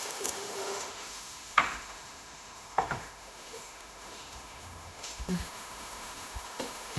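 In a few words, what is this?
sizzling sauce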